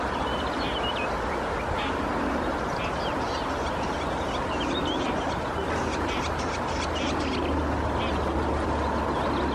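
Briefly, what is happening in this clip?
Outdoor animal ambience.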